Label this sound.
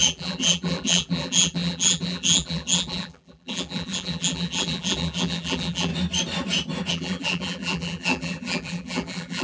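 hacksaw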